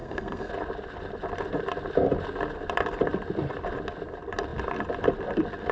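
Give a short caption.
A sailing keelboat under way: steady wind and water noise with frequent clicks and knocks from the rigging and deck gear.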